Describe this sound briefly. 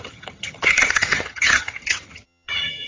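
Cat eating noisily.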